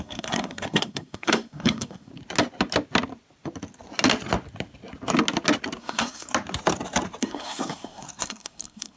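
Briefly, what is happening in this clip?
A cardboard advent calendar being handled and a door pushed and pried open: irregular crackles, clicks and taps of card and plastic tray, coming in dense clusters with short pauses.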